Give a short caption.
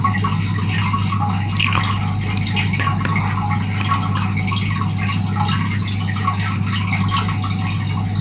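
Fish tank's water equipment running: a steady low hum under a continuous light trickle of water with small irregular drips.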